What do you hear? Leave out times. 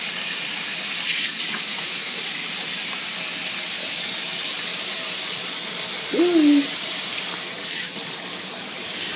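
Water running steadily from a kitchen tap into a stainless steel sink.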